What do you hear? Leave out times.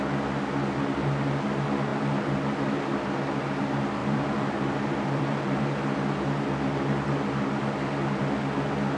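Electric fan running steadily: an even rush of air with a low motor hum underneath.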